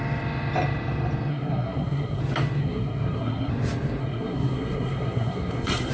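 Light taps and rustles of spring roll wrappers being peeled off a stack and handled on a plastic cutting board, over a steady background hum. The sharpest tap comes about two and a half seconds in.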